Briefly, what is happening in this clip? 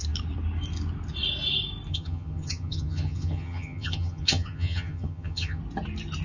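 Close-up chewing and wet mouth clicks of a person eating rice and fried katla fish with her fingers, over a steady low hum.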